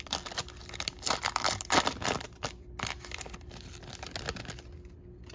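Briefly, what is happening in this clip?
A Topps baseball card pack wrapper being torn open and crinkled.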